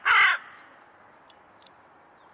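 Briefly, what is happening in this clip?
A crow cawing: two harsh caws in quick succession.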